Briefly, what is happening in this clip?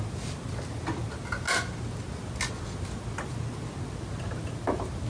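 Scattered small clicks and knocks of objects being handled.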